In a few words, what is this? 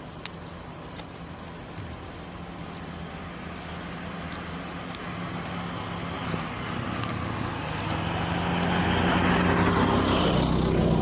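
vehicle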